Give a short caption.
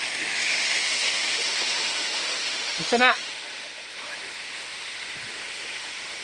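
Water pouring from a small man-made cascade over a stone wall into a concrete channel.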